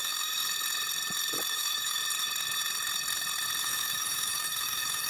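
Carbide metal-cutting circular saw blade spinning on the Atlas machine's arbor and slitting aluminum stock, giving a steady high-pitched whine, with one faint click about a second in.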